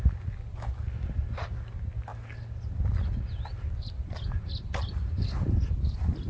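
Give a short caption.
Wind noise on the microphone outdoors, a steady low rumble, with short bird chirps now and then.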